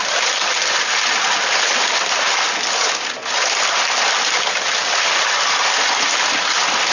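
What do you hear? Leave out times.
Dense, continuous high-pitched crackling and crinkling from a recording of thawing pond ice sheets cracking and breaking, computer-processed into a sound collage.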